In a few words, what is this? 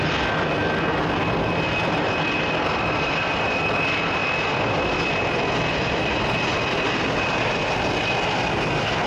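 jet engine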